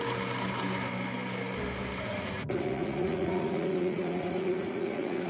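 Countertop blender motor running steadily at speed, grinding soaked peanuts with water into a smooth liquid. There is a momentary break in the sound about two and a half seconds in.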